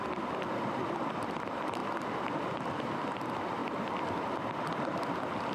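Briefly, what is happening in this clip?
Steady rush of a fast-flowing creek in spate, mixed with rain pattering, possibly on umbrellas.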